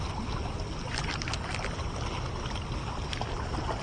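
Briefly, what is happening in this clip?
A fishing boat on the water: a low steady hum.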